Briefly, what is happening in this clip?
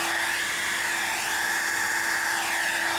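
Handheld electric heat gun blowing steadily, with a constant fan whine, pushing and drying alcohol ink across the painting surface.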